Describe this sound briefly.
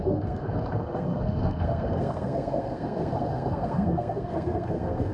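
Underwater sound picked up by a diving camera.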